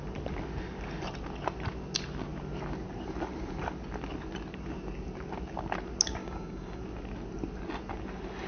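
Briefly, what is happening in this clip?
A person biting into and chewing a piece of chicken, with scattered small clicks and mouth noises.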